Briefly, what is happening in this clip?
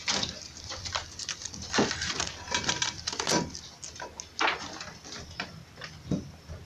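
Scattered light knocks, scratches and rustles at wooden, wire-fronted rabbit hutches, irregular in timing.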